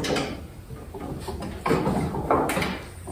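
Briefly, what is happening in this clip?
A handful of faint, irregularly spaced clicks and knocks as the burner control and push-button igniter of a Blackstone tabletop propane griddle are worked in an attempt to light it.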